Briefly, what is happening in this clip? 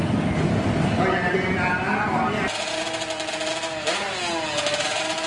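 Tuned Honda Wave drag bikes, their small single-cylinder engines revving hard down the strip. The pitch climbs and drops at each gear change, over and over.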